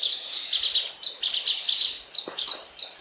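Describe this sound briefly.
A dense chorus of songbirds chirping and singing, with rapid high-pitched calls overlapping without pause.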